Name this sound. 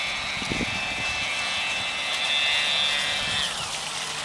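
model boat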